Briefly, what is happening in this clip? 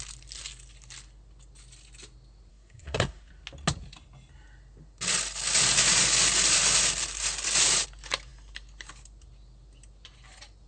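Small sounds of things being handled inside a camper van.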